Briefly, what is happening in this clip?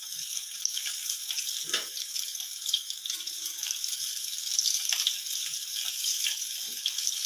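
Breadcrumb-coated potato kababs shallow-frying in hot oil in a pan.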